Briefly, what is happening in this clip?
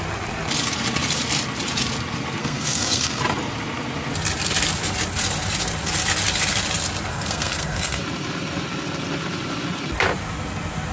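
Mushroom cream sauce bubbling at a boil in a frying pan while spaghetti is stirred through it with chopsticks, with a few sharp taps against the pan.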